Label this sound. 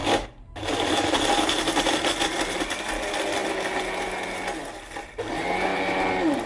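mixer grinder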